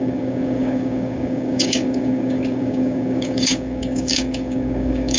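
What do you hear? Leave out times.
Short, sharp metallic clicks, about six spread irregularly, as a key is turned back and forth in a cutaway cabinet lock and its cylinder and bolt mechanism snap into place.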